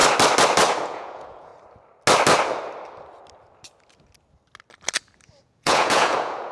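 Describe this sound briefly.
Sig Sauer P320 XCompact 9mm pistol firing 147-grain Winchester Ranger T-Series defensive rounds.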